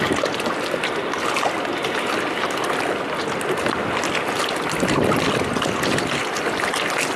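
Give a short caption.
Small sea waves lapping and sloshing against concrete quay steps, with many little splashes and drips.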